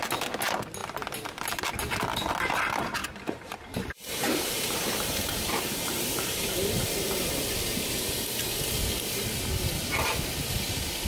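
Crackling and crinkling of a plastic meat tray being handled. Then, after a sudden break about three and a half seconds in, a thick beef steak sizzles steadily on a hot ribbed grill plate, with a brief louder crackle near the end.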